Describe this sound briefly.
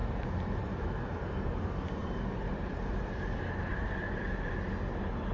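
Harbour tugboat's diesel engine running steadily as the tug passes close by, a low, even rumble.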